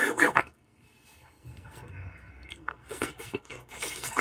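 Eating rice by hand from a metal plate: a loud rasping rub of fingers mixing rice against the plate at the start and again near the end, with irregular wet clicks and smacks of chewing in between.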